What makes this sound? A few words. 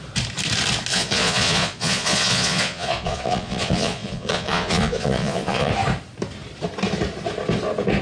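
plastic bag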